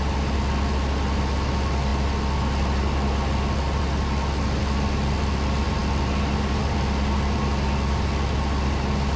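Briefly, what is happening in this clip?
Cessna 172's piston engine and propeller droning steadily in cruise, heard inside the cabin, with a deep low hum and airflow hiss over it.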